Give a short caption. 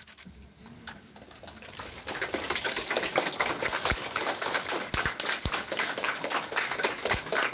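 Crowd applauding.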